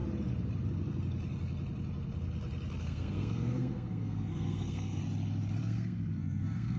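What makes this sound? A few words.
car engine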